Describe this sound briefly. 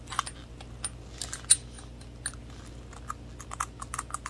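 Light, irregular tapping and clicking on a small glass shot glass with a handle, made with toothpick-tipped gloved fingers: many quick taps, sometimes in little clusters, over a faint steady hum.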